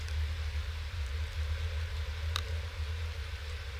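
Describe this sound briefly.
Rain at an outdoor webcam's microphone: a steady hiss over a low, even rumble, with a few sharp ticks of drops striking the camera, about three in all.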